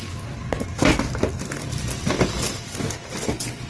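Gift packaging crinkling and rustling irregularly as it is unwrapped by hand, with the loudest crackle about a second in.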